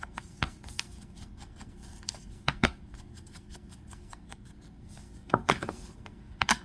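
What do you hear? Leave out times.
Round foam ink blending tool dabbed onto a Distress ink pad and rubbed over the edges of a paper cutout to darken them: scattered soft taps and scuffs at uneven intervals, several in quick pairs, with light paper handling.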